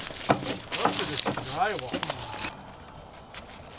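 Crunching and scraping of charred debris and ash as gloved hands dig through burned rubble, with a low voice briefly murmuring. It dies down to quiet outdoor background about two and a half seconds in.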